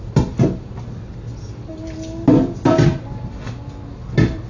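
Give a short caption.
Dishwashing by hand at a stainless-steel sink: scattered knocks and clatters of dishes and a plastic bottle against the steel.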